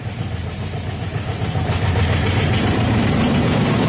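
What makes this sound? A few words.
diesel locomotive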